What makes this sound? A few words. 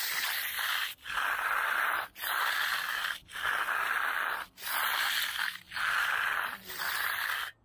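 trowel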